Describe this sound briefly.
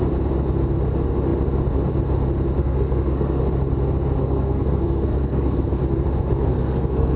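Tecnam light aircraft's piston engine and propeller running steadily at cruise power, heard from inside the cockpit, with a thin steady high tone above it.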